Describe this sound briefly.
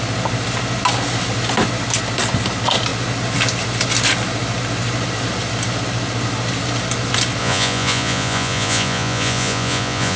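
Paper die-cuts and embellishments being picked through by hand in plastic storage baskets: scattered light rustles and clicks of paper and plastic, over a steady low hum.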